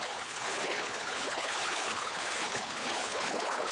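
Water lapping and splashing against a stone canal edge, a steady wash of small splashes that swells slightly near the end.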